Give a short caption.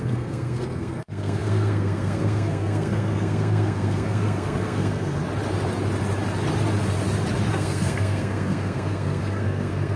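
Land Rover Defender's diesel engine droning steadily, heard from inside the cabin while driving off-road.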